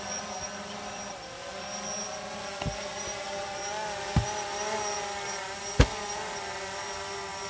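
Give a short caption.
A steady buzzing hum from a small motor.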